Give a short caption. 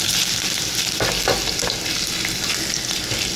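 Crushed ginger, garlic and green chillies sizzling and crackling in a little hot oil in a nonstick kadai, stirred with a wooden spatula that scrapes the pan a few times. The aromatics are being fried until their raw smell cooks off.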